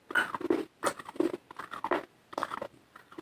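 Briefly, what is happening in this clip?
Close-miked chewing and crunching at the mouth: a long run of short, crisp crunches and wet mouth clicks, coming in clusters with brief silent gaps between bites.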